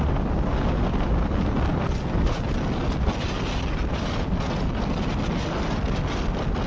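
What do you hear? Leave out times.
Passenger express train running at speed, heard from an open coach door: steady wind buffeting the microphone over the rumble of the wheels on the rails.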